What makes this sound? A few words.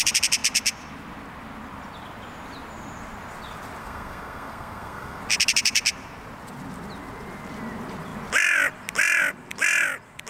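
crow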